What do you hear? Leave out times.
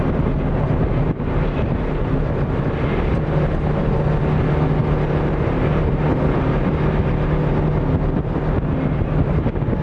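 Rally car engine running hard at a fairly steady pitch, heard from inside the cabin, with constant road and wind noise.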